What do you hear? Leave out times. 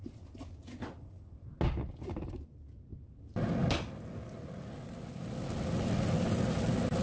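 Happycall double-sided frying pan being shut and handled: a few sharp metal knocks and clatters.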